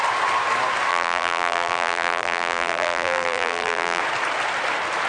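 Large audience applauding in a big hall, the clapping thick and sustained and easing off slightly.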